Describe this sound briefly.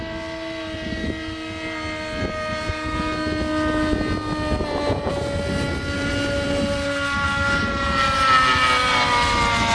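Small 2212 brushless electric motor and propeller of a foamboard RC pusher jet in flight: a buzzing whine whose pitch slides up and down as the model passes and the throttle changes.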